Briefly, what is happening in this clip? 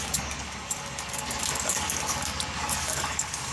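Scattered light clicks and clinks of a steel bowl and a plastic spice container being handled, over a low steady hum.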